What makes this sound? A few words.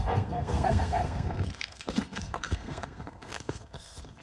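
dog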